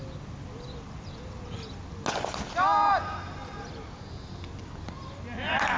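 A cricket bat strikes the ball once with a single sharp crack a little over two seconds in. A short shout from a player follows at once.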